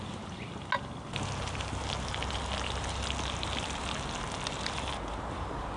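A sharp clink about half a second in, then faint pattering and crackling as thick port sauce is poured from a pan onto a plate of roast pigeon.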